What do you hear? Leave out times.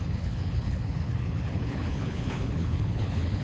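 Freight train's intermodal well cars loaded with containers rolling past.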